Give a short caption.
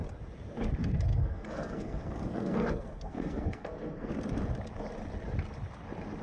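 Mountain bike riding over a dirt trail: tyre rumble with irregular rattles and knocks from the bike, and wind buffeting the microphone.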